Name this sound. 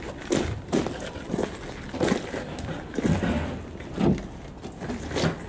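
footsteps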